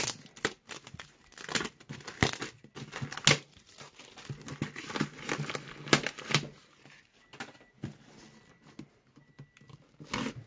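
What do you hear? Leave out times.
Freshly sharpened folding knife slicing and scraping along packing tape on a cardboard box, with the tape and plastic wrap crinkling and tearing in irregular bursts and clicks.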